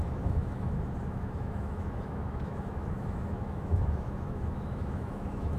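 Steady low rumble of road and engine noise inside a car, with a brief thump about four seconds in.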